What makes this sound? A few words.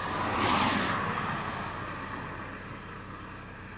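vehicle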